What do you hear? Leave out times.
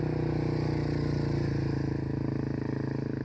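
Motorcycle engines passing close by one after another on a winding road, rising and falling in pitch as the riders work the throttle through the bends.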